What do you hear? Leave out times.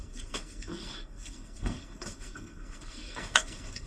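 Metal utensils clinking and scraping against pots and dishes in scattered sharp knocks.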